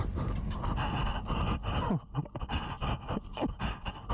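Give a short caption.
Wind rumbling on the camera microphone of a moving bicycle in traffic.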